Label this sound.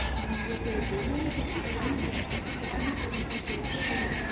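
insect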